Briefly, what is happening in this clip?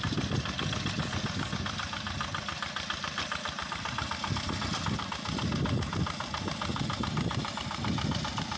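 Two-wheel walk-behind hand tractor's single-cylinder diesel engine chugging steadily as it tills a wet rice paddy, its low rumble swelling louder and easing off several times.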